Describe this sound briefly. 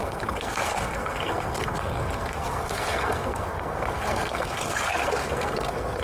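Water trickling and lapping.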